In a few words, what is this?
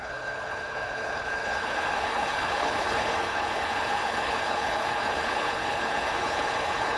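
heat gun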